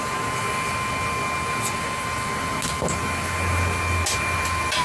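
A few sharp clicks, about three seconds in and again near the end, as a precision screwdriver and the iPhone 7 display assembly are handled and set down on a hard workbench, over a faint steady high tone.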